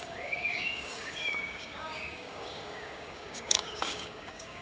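Small birds chirping in short gliding calls over faint outdoor background noise, with one sharp click about three and a half seconds in.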